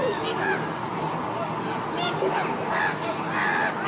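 A flock of flamingos calling: many short honks from several birds, overlapping, busiest in the second half.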